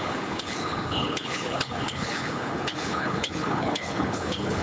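Flat metal spatula chopping and tapping on a large flat street-food griddle (tawa) through omelette egg: about eight sharp clinks at uneven intervals, some ringing briefly, over the steady sizzle of egg frying.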